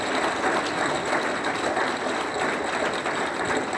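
Audience applauding: a steady, dense clatter of many hands clapping.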